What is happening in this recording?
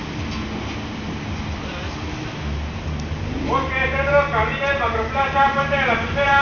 Soundscapes > Urban
Ambience Mexico City Indios verdes paradero night Take 3
Ambience in Mexico City at Indios verdes subway station 11 pm.
Mexico-City, Perifoneo, Anuncio, Metro, CDMX, night, noche, indios, df, Ambience, Mexico, verdes, paradero